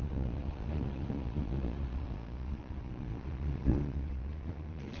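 Tram running along its track, heard inside the passenger cabin: a steady low rumble of wheels and running gear on the rails, with a single thud about four seconds in.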